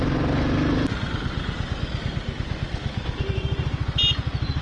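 Motorcycle engine heard while riding, running steadily, then after about a second dropping to a lower, evenly pulsing beat. A short high beep comes near the end.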